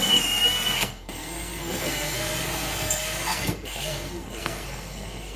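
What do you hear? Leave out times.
Cordless drill running in three short bursts as it drills into the wall.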